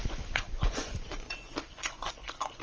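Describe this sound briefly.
A person eating noodle soup.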